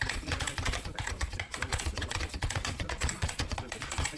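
Fast typing on a computer keyboard: a quick, steady run of key clicks.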